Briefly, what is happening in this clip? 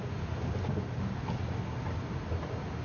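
Singapore MRT train standing at a station with a steady interior hum.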